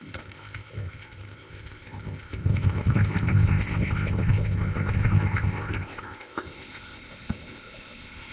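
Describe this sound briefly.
Scuba diver breathing through a regulator, heard underwater.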